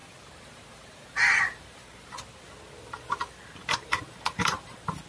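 Wire ends of a ceiling fan capacitor being twisted together by hand: a scatter of faint small clicks and rustles in the second half. About one and a half seconds in comes one short, louder harsh sound.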